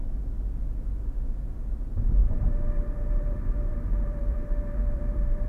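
Car road and tyre noise at highway speed, heard from inside the cabin: a steady low rumble. About two seconds in, a steady humming whine joins it and holds on.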